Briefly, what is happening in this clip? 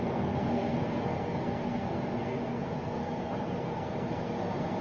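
John Deere Class 9 combines running under load while harvesting wheat.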